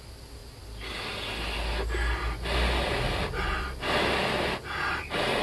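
A person blowing in a series of short puffs on a freshly soldered connector joint to cool the molten solder, starting about half a second in.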